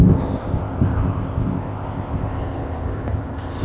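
Wind buffeting the microphone: a low, uneven rumble, strongest at the very start and then steadier.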